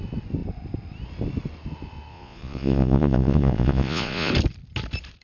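A multicopter's electric motors whining and the craft scraping and tumbling over gravel and grass as it flips instead of lifting off, the upshot of motors wired to spin the wrong way. It gets loudest about two and a half seconds in, then cuts off suddenly near the end with a few last knocks.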